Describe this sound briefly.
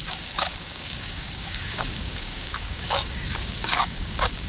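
Canned salmon frying in a pan: a steady sizzle with scattered crackles over a low rumble.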